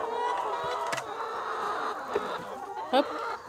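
A flock of brown laying hens clucking continuously at close range, many birds calling over one another, with one sharp click about a third of the way in.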